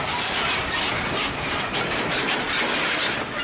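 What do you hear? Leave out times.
Heavy tractor-trailer trucks rolling slowly past on a rough road: diesel engines running under a clattering rattle from the loaded flatbed trailers.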